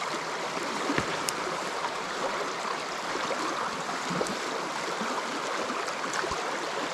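Creek water rushing steadily through a fast riffle below a small spillway.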